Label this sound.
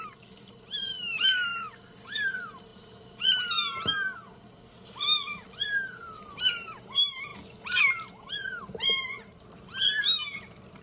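kitten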